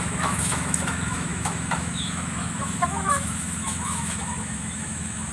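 Chickens clucking a few times, about three seconds in, over a steady low hum.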